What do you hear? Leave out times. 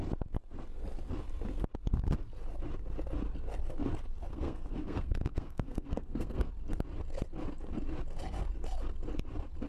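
Close-miked crunching and chewing of freezer frost, soft snowy ice eaten by the mouthful, as a dense run of small crackling crunches.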